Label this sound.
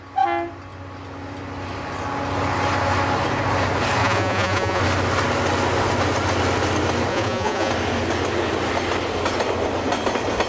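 freight train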